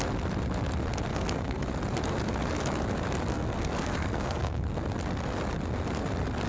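Heavy wind rushing and buffeting on a phone's microphone held at the side window of a moving pickup, mixed with road noise at driving speed. It is loud and steady, and it cuts off suddenly just after the end.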